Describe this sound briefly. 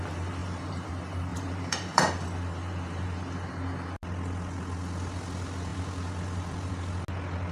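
Noodles deep-frying in hot oil in a karahi, a steady sizzle under a low, even hum.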